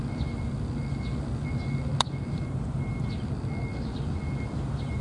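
Outdoor ambience: a steady low rumble, with a faint high note repeating about every two-thirds of a second and faint scattered bird chirps. One sharp click about two seconds in.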